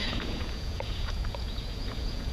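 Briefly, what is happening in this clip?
Muffled underwater sound picked up by a camera held under the lake surface.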